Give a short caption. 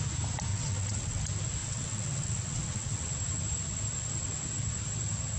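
Steady outdoor background: a low rumble under a thin, constant high whine.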